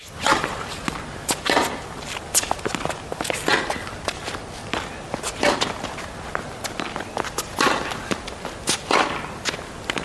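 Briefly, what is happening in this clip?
Tennis balls being struck by rackets and bouncing on a court.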